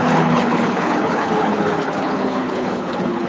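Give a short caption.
Large Binns & Berry TB engine lathe's spindle and headstock gearing running down after being switched off.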